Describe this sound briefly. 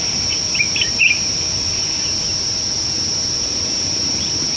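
Steady, high-pitched drone of insects in the bush.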